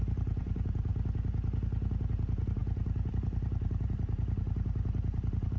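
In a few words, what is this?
UTV exhaust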